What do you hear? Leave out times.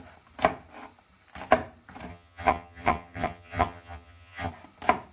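Kitchen knife chopping small green peppers on a wooden cutting board.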